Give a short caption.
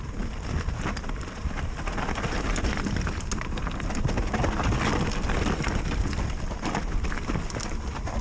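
Specialized Stumpjumper mountain bike descending a rough dirt singletrack: tyres rumbling over the ground with frequent knocks and rattles from the bike, and wind buffeting the action-camera microphone.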